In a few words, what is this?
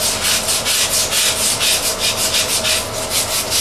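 scrub brush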